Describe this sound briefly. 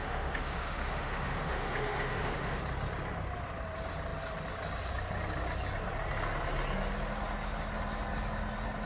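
Belarus 825 tractor's diesel engine running steadily as it hauls a loaded trailer along a dirt track and moves off away.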